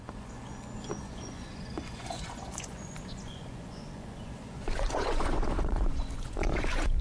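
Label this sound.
goose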